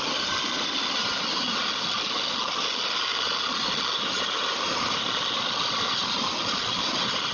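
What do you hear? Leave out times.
A few faint clicks.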